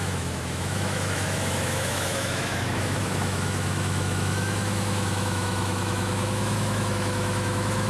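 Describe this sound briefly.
Lamborghini Gallardo Spyder's V10 running at low speed with a steady drone.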